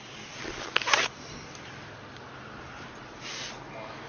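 Clothing and a hand brushing against a body-worn camera's microphone: a sharp click and a short scraping rustle about a second in, and a softer rustle near the end, over a faint outdoor background.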